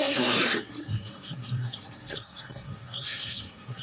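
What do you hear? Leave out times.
Small birds chirping and twittering repeatedly.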